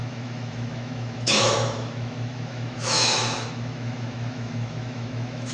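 A man's forceful breaths while pressing a barbell overhead: three hissing exhalations, each about half a second long, roughly every one and a half seconds. Under them runs a steady low hum.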